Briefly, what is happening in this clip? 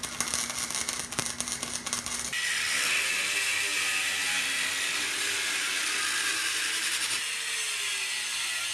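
A run of short metalworking segments split by cuts.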